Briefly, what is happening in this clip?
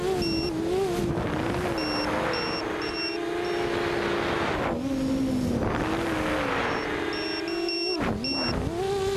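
Quadcopter's brushless motors (2300kv, spinning 5x4.5 bullnose props) whining steadily as heard from the onboard camera.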